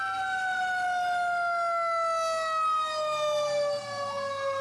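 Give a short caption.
Emergency sirens on a responding fire engine and ambulance.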